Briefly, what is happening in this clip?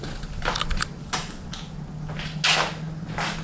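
Scattered irregular clicks, taps and rustles from a handheld camera being carried around, with steps, over a faint steady low hum.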